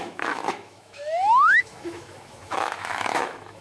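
Hands squeezing a slime-filled rubber balloon, giving wet squishing and crackling noises. About a second in, a loud rising whistle climbs for about half a second and cuts off suddenly. More squishing follows.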